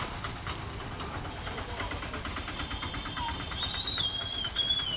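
Low, steady rumble of a motor vehicle engine running nearby amid street noise. About four seconds in, a high warbling whistle sounds twice.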